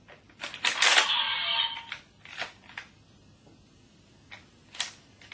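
Plastic clicks and clatter from handling a DX Ultra Z Riser toy and its parts: a loud burst of rattling about half a second in, then a few separate sharp clicks.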